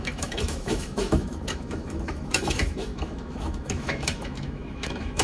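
Kitten in a cone collar moving about at its litter box: irregular light clicks and rustles of litter pellets and plastic, some sharper clicks near the end.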